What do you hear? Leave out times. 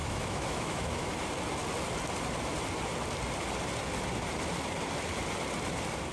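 Steady rain pouring down in a heavy shower, an even hiss with some low rumble from gusts.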